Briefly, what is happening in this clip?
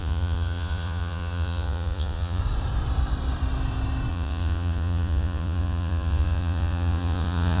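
Align T-Rex 550E electric RC helicopter in flight.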